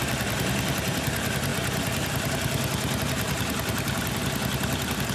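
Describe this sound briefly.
Motorcycle engine running steadily, with a fast, even beat of exhaust pulses.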